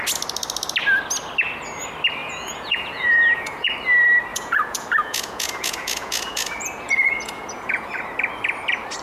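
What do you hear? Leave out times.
Thrush nightingale singing: phrases of rapid, repeated hard notes and clicks alternating with clear whistles and a few short rattling buzzes, separated by brief pauses.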